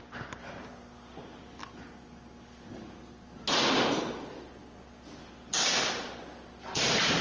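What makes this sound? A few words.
airsoft gun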